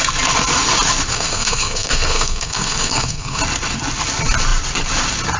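Clear plastic packaging sleeve crinkling and rustling as a TV remote is slid out of it by hand, with a few sharp crackles, the loudest about two seconds in.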